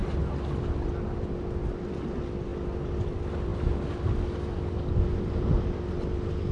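Gusty wind buffeting the microphone, with a steady low drone of a motor running underneath.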